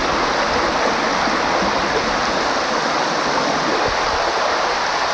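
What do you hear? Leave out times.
Steady rush of river water running over a shallow, stony riffle.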